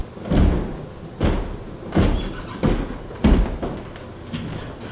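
Footsteps thudding on a wooden floor, about one step every three-quarters of a second, growing softer after about four seconds.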